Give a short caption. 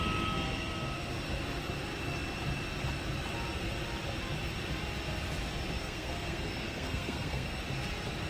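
Jet aircraft turbine whine: several steady high whines over a rushing noise.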